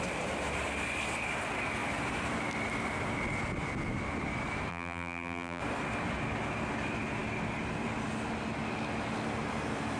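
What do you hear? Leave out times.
Road traffic going by close at hand: the steady noise of passing vehicles' engines and tyres.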